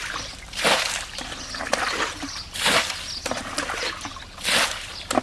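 Muddy water being bailed by hand with a plastic pail: a scoop and a splash of thrown water about every two seconds, three times.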